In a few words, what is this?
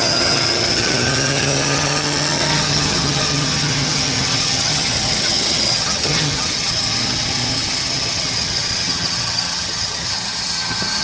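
motorcycle engine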